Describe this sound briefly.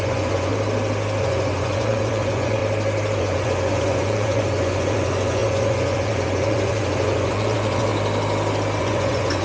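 Narrowboat's diesel engine running steadily at cruising speed, a constant low drone with a steady higher tone over it.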